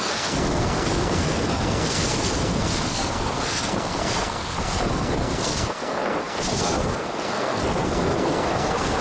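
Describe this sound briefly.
Wind buffeting the microphone over the rush and slap of choppy sea water beside a moving boat.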